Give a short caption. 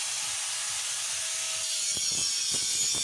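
Electric angle grinder running under load, its disc grinding the joints of a steel tubular window grill: a steady motor whine under a harsh, gritty scraping of the disc on metal.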